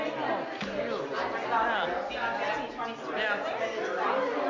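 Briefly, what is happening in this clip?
Several people chatting at once in a large meeting room, overlapping conversation with no one voice leading.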